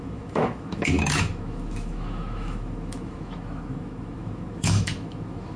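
Spring-loaded solder sucker (desoldering pump) clicking: a sharp click about half a second in with a short rattle after it, then a second sharp snap about four and a half seconds in as the plunger is released to suck molten solder off a transformer pin.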